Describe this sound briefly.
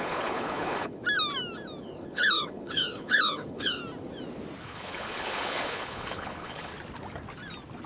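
Sea surf and waves washing.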